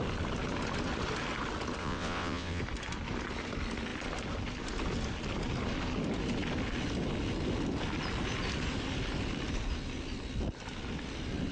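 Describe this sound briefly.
Norco Sight A2 full-suspension mountain bike ridden over dirt and rocky singletrack: knobby tyres rolling and crunching, the bike rattling over bumps, and wind rumbling on the action-camera microphone.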